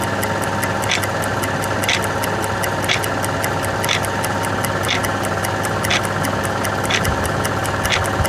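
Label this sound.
clock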